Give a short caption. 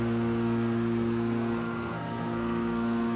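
Steady hum of a hydraulic metal baler line running.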